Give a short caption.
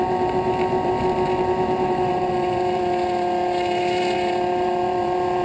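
Twin electric motors and propellers of a Skywalker FPV plane running steadily, heard from its onboard camera: a steady multi-tone whine over rushing wind noise.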